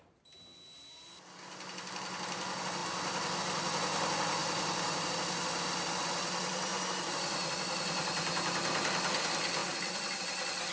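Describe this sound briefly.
Cordless drill driving a 1¼-inch hole saw through oiled round steel tube in a tubing notcher.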